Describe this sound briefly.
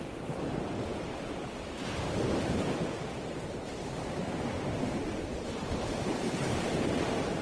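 Ocean surf on a beach.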